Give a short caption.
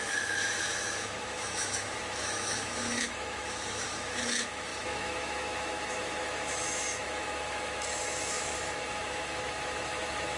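Wood lathe running with a steady hum while a hand-held turning chisel cuts into a spinning wooden table leg. The cutting is a dry scraping hiss that swells and fades in bouts as the tool is worked along the wood.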